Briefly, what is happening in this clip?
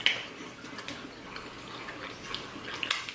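Eating sounds from a meal of crab legs and shrimp alfredo: scattered, irregular sharp clicks and cracks, with wet smacks and plate and cutlery clinks.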